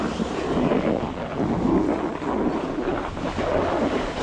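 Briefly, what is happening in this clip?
Snowboard sliding and scraping over packed, tracked snow, mixed with wind buffeting the microphone: a steady rough rumble.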